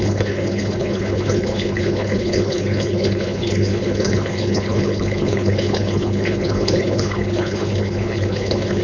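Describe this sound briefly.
Aquarium tube filter bubbling and trickling steadily, with fine crackling of small bubbles over a steady low hum.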